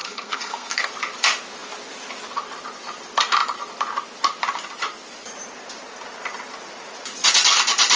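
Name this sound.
impact driver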